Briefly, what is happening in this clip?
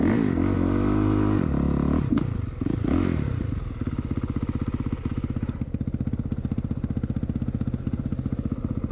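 Dirt bike engine revving up and down over and over as it is ridden along a rough trail, with knocks and rattles from the bike bouncing over the ground.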